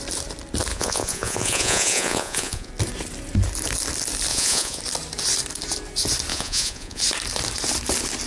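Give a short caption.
Clear plastic shrink wrap crinkling and tearing as it is peeled off a laptop box, close to the microphone. There are a few dull knocks of the cardboard box on the table.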